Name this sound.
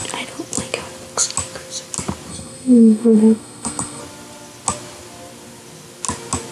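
computer mouse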